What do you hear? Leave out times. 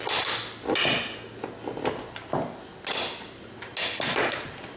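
Pocket screwdriver prying at the plastic clips behind a car door trim panel: a string of sharp plastic clicks and snaps with short scrapes.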